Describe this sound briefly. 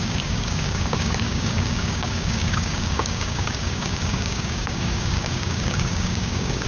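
Steady rain.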